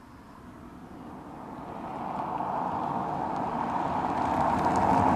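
A car approaching, its road and tyre noise rising steadily out of near silence to its loudest near the end, as in a drive-by.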